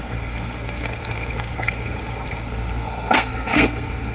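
Pot of bhaji okra cook-up rice bubbling at a steady simmer with freshly added water. About three seconds in come two sharp knocks half a second apart, the loudest sounds.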